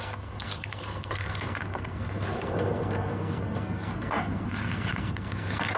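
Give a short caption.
Hand work on a dump bed's hydraulic pump unit: a wrench and metal hose fittings clicking and knocking, and rubber hydraulic hoses being handled.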